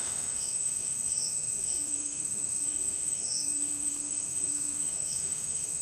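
Crickets chirping: a steady, high-pitched, rapidly pulsing trill, with a second insect giving short chirps every second or two over it.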